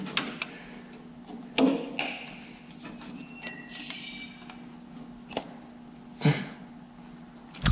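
A few small, isolated metal clicks and taps as hands and pliers snug a wire connection on the Ford 8N tractor's distributor and coil. Near the end comes a loud burst of knocks and clatter as the camera is bumped by an elbow and falls.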